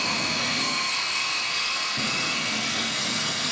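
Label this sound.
jet engine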